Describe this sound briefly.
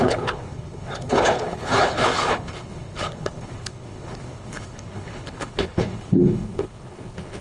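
A large knife cutting potatoes on a wooden board.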